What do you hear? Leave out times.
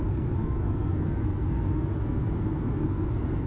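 Steady cabin noise of an Airbus A220 on its descent, as heard from a window seat over the wing: the drone of its Pratt & Whitney PW1500G geared turbofans and the rush of air, mostly deep and even, with a faint steady hum in it.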